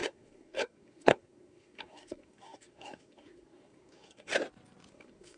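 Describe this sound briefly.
Sparse sounds of utensils handling a layer cake.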